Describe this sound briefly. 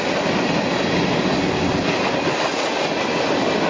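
An EMD SD70MAC diesel locomotive passing close by.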